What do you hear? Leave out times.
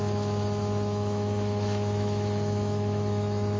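Spindle moulder and its Steff 2034 power feeder running steadily while a board is fed past the cutter and machined, a constant machine hum with several steady tones under the noise of the cutter working the wood.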